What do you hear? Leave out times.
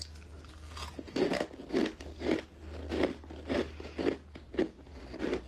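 Shaved, refrozen ice being bitten and chewed.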